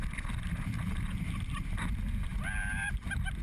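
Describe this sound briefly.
Wind buffeting the microphone and water rushing and splashing against an inflatable tube towed at speed behind a boat.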